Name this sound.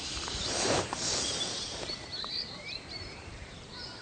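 ambience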